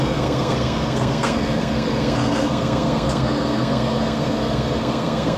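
Cartridge gas torch burning with a steady hiss, its flame preheating aluminium plates before welding.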